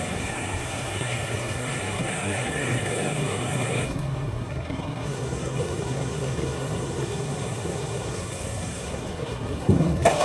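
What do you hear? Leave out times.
Rotary-plate garbage truck's packing mechanism running with a steady mechanical hum as the plate sweeps the hopper.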